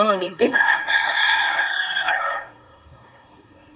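A rooster crowing once, a single call of about two seconds with a slight drop in pitch at the end. It begins just after the last words of a woman's voice, about a second in.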